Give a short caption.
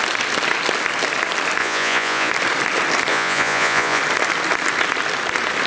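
Audience applauding steadily.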